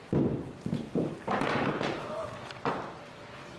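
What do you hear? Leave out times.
A voice trails off.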